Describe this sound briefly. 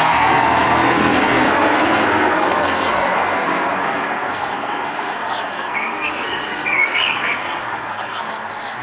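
A car passing on the village street.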